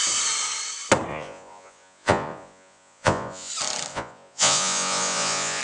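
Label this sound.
power tools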